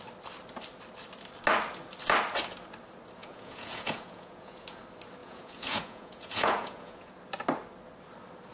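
Knife chopping lettuce on a plastic cutting board: four sharp knocks of the blade on the board, with crisp rustling of the leaves being torn and cut between them.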